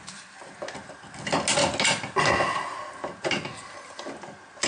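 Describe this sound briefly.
Clinks and scrapes of a metal spanner flange repair ring and closet bolt being worked into place under a broken toilet flange.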